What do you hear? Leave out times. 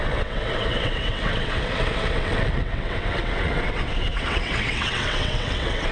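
Electric go-kart motor whining, its pitch climbing on the straights and dropping into the turns, over steady noise from the kart on the track.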